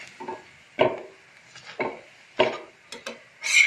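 A metal spatula knocking against a tawa (flat griddle) while a paratha cooks: about five separate knocks, spaced roughly half a second to a second apart. One near the end has a brief metallic ring.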